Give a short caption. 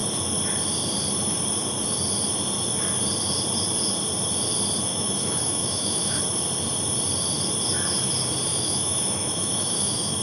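Night insect chorus: several steady high-pitched trills.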